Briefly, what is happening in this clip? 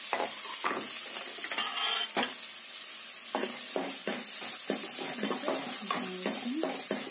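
Chopped onion sizzling as it fries in a little hot oil in a kadhai, stirred with a spoon that scrapes and clinks against the pan many times.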